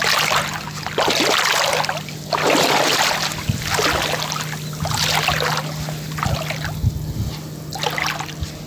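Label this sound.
water splashing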